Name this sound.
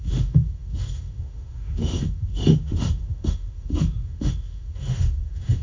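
scraping on cloth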